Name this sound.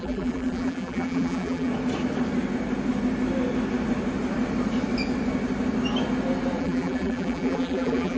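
metro train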